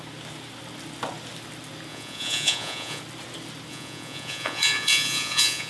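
Metal spoon stirring a melted wax-and-oil mixture in a stainless steel pot, scraping and clinking against the pot, with the loudest ringing scrapes about four and a half seconds in and again near the end, over a steady low hum.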